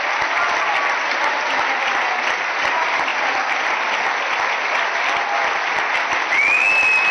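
Large audience applauding steadily in a conference hall. It swells about six and a half seconds in, when a high steady tone sounds over it.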